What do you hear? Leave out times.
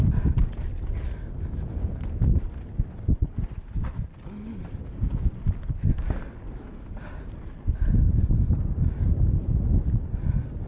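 Mountain bike ridden fast down a dirt singletrack, picked up by a helmet-mounted camera: tyre rumble over the dirt in uneven surges, with frequent knocks and rattles from the bike over bumps.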